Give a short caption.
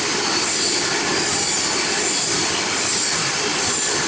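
GD-500 forging roll machine running with a steady mechanical noise while a heated steel bar is rolled in its dies.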